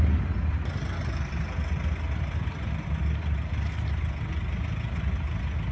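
McLaren 675LT's twin-turbocharged 3.8-litre V8 idling steadily with a low rumble.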